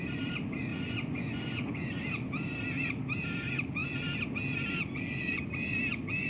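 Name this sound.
falcon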